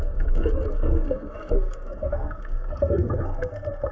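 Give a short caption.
Underwater sound of a spearfishing dive, heard through a camera with the speargun.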